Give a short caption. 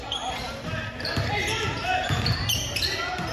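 Basketball game on a hardwood gym floor: the ball bouncing during dribbling, with players' and spectators' indistinct voices calling out, echoing in a large hall.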